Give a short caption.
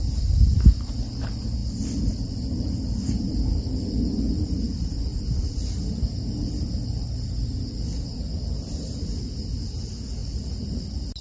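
Crickets and other night insects chirping.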